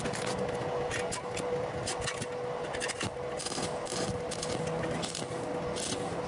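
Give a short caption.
Stick-welding arc crackling and sizzling steadily as the electrode lays beads on thin steel square tube, with a steady hum underneath.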